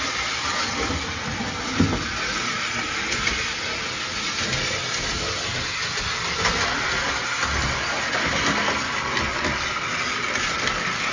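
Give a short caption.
Lionel O27 toy train locomotive with a can motor running around three-rail track.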